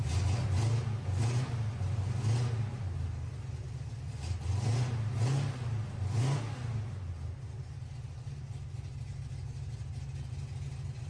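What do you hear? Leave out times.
Chevy Nova's engine with a freshly fitted Quick Fuel Brawler carburetor, running at a steady idle.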